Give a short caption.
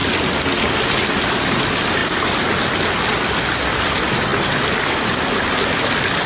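Steady rush of running and falling water.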